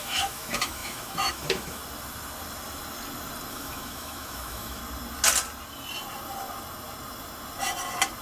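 Potato chips frying in shallow oil in a steel kadai: a faint, steady sizzle that has died down, the sign that the moisture is cooked out and the chips are crisp and ready to lift out. A steel slotted skimmer scrapes and clinks against the pan several times as the chips are stirred and scooped out.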